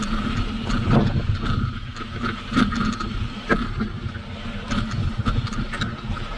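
Mountain bike riding down a dirt trail: a steady rumble of tyres and rattling bike parts, with sharp knocks from bumps about a second and a half, two and a half and three and a half seconds in.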